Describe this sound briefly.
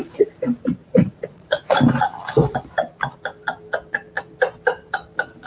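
A woman laughing almost silently.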